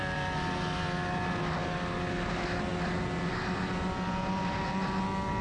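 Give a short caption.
Ski-Doo snowmobile engine running under way, with wind noise on the microphone.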